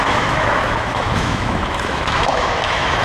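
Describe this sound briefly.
Hockey skates scraping and gliding on rink ice, with air rushing over a helmet-mounted camera's microphone as the wearer skates. A few short sharp clicks sound over it.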